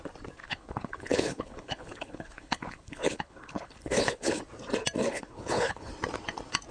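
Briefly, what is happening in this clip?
Close-up eating sounds of a person slurping spicy noodles and chewing.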